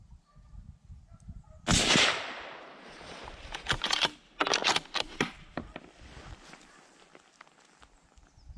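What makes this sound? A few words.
rifle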